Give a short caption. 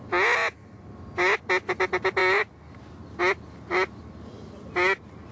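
Duck call blown to bring a circling duck in to land: loud, nasal quacks with a wavering pitch. It starts with single quacks and a longer one.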